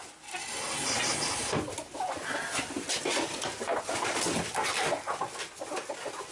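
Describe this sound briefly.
Hens clucking.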